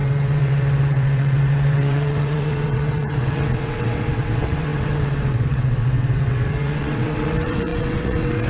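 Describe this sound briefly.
Snowmobile engine running under way, heard from on board over a constant rush of noise.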